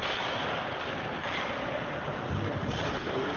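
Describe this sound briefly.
Ice hockey play in a rink.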